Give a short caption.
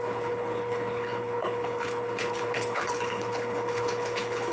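Steady low electrical hum with a constant tone.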